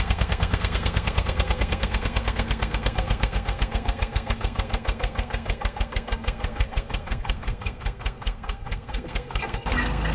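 Small engine of a mini ride-on tractor running with an even beat of about six pulses a second, growing a little fainter late on.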